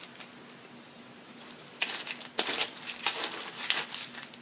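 A metal spoon stirring and scooping crunchy Kashi GoLean Crunch cereal clusters in a small cereal cup: a few light ticks at first, then a run of scraping and clinking strokes from about halfway through.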